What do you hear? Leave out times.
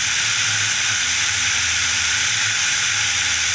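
Piper Warrior in flight: its four-cylinder Lycoming piston engine and propeller run with a steady low drone under an even rush of air noise. There are no changes in power.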